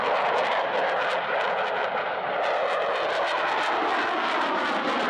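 Eurofighter Typhoon fighter jet flying a display pass in a steep climb, its twin EJ200 turbofan engines giving a loud, steady jet roar.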